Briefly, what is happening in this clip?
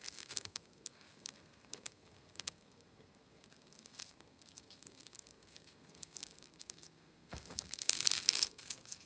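Crisp, flaky malwi (Moroccan laminated semolina flatbread) torn and pulled apart by hand, its fried crust crackling and crunching.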